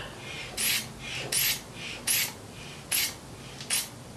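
Rubber inflation bulb of a manual blood-pressure cuff being squeezed five times, about one squeeze every 0.75 s, each giving a short hiss of air. The valve is closed and the cuff is being pumped up for a palpatory estimate of systolic pressure.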